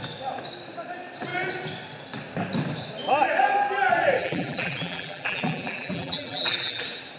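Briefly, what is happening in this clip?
Basketball bouncing on a hardwood gym floor during play.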